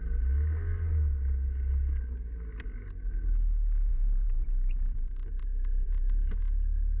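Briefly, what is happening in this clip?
Loud low rumble and buffeting on a ground-level action camera moving over rough ground in strong wind, with a faint steady whine and scattered knocks and bumps.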